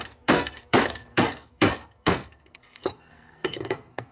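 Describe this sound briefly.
Ball-peen hammer striking a steel bushing driver, knocking a bushing out of a 4L60E transmission's sun gear.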